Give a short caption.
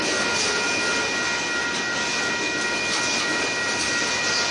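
Freight cars of a Union Pacific manifest train rolling past: a steady rumble and rattle of wheels on the rails with scattered clacks, and a steady high whine.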